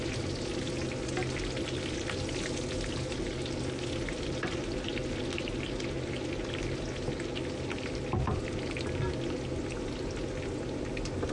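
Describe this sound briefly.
Pork belly pieces sizzling in hot oil as they are stir-fried with garlic and onion in a pan, a steady crackle full of small pops. A few sharp knocks of the stirring utensil against the pan.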